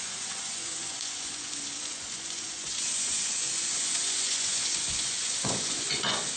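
Hot baked breaded chicken cutlets sizzling on a metal baking sheet as marinara is spooned onto them, a steady hiss that grows louder about halfway through. Near the end come a few clicks and knocks of a spoon against the glass sauce jar.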